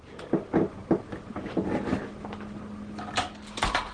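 .22 air rifle being handled and readied for the next shot: a series of sharp mechanical clicks and clacks, the loudest pair near the end. A faint steady hum runs through the second half.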